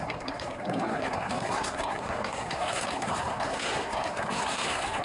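Thick wallpaper paste bubbling and gurgling as gas and air are blown through it from pipes beneath, over a steady hiss. It grows louder about a second in, with a brief louder burst of hiss a little past four seconds.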